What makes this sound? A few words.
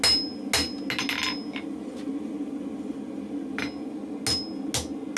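hammer on anvil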